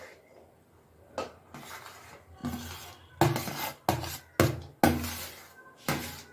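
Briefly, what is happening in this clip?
Metal spoon clinking and scraping against a metal pot and a plate as cooked rice is spooned in layers for biryani.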